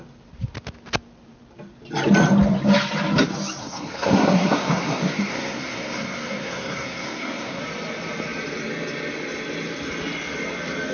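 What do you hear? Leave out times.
A few light clicks.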